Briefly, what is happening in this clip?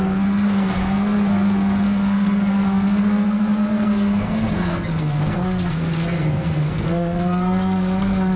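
Volvo 245 engine in a folkrace car, heard from inside the cabin.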